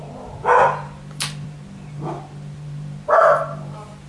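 Pet dogs barking in the house as an alert: the dogs serve as the doorbell. There are two loud barks, about a second in and near the end, with a fainter one between.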